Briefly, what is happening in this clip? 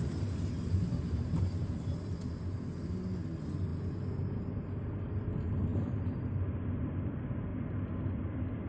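Steady low rumble of a moving vehicle's engine and tyres on the road, heard from inside the cabin.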